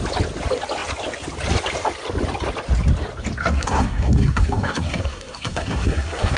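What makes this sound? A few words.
wind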